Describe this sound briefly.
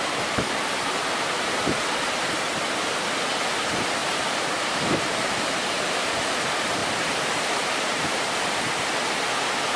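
Atlantic surf washing steadily onto the beach in an unbroken hiss, with a few short low bumps spread through it.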